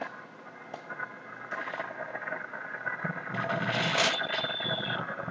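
Arena crowd noise at a jiu-jitsu match: spectators shouting and cheering, swelling about two and a half seconds in, with a shrill whistle cutting through twice near the end.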